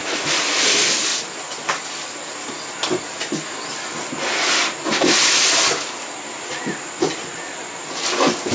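Large cardboard TV box being slid up and lifted off the television: three stretches of cardboard scraping and rustling, with scattered knocks and bumps between them.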